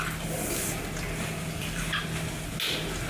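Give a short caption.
Eating sounds: a few separate sharp smacking clicks.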